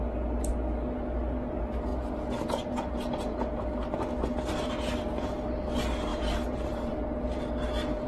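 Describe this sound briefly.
A wooden stirring stick scraping resin out of a paper cup and over the surface.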